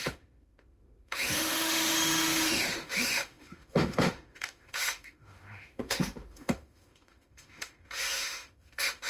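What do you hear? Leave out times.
Cordless drill run in short bursts into a wooden 2x4 block: five separate runs, each spinning up to a steady whine and winding down, the pitch sagging briefly under load in one of them.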